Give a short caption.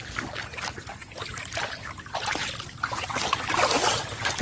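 Shallow muddy water splashing and sloshing in irregular bursts as catfish are grabbed by hand and thrash.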